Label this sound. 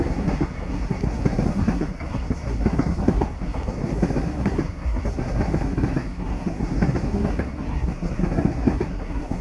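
freight train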